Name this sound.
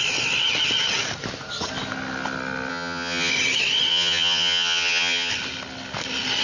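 RC car motor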